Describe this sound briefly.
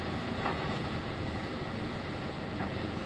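Hitachi Zaxis 470 excavator's diesel engine running steadily while its bucket works a gravel pile.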